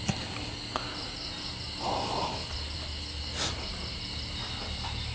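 Night insects chirring steadily, several high tones held without a break, over a low steady hum.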